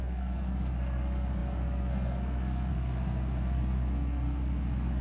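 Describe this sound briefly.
Wacker Neuson 901s skid steer's diesel engine running steadily, heard from inside the operator's cab while the machine drives.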